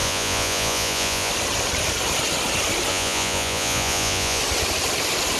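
Steady rush of moving water from a small waterfall splashing into its pool and the fast-flowing Crișul Repede river, an even hiss with no breaks.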